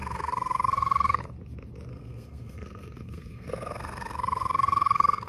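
Scottish Fold cat purring steadily as its chin is rubbed, giving two long, slightly rising mews, one near the start and one about three and a half seconds in.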